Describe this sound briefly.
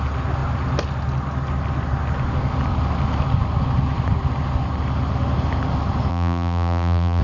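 Steady low engine drone with wind and rumble from riding in a moving vehicle.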